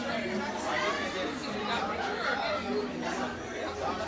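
Several people talking at once, indistinct chatter with no clear words, over a steady low hum.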